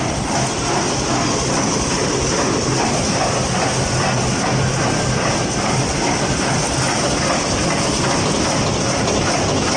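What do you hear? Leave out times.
Paper roll-to-sheet cutter running.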